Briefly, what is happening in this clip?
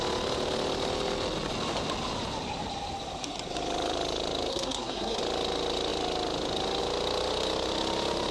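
Go-kart engine heard from the driver's seat, revving up along the straights and dropping in pitch each time the throttle is lifted for a corner, several times over.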